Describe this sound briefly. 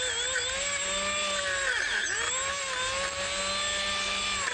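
A brushless drone motor spins a 3D-printed cutting blade with a steady high whine. The pitch sags again and again and recovers each time, as the blade bogs down in the grass and weeds it is cutting.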